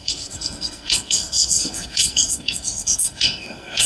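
Chalk writing on a blackboard: a string of irregular sharp taps and short scratchy strokes as the chalk meets the board.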